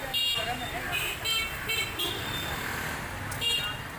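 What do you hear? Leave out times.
Vehicle horns toot several times in short blasts in busy street traffic, over a steady traffic rumble and background voices.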